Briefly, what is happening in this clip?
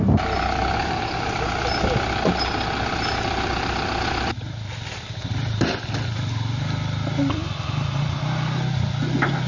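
Steady low rumble of a vehicle engine running.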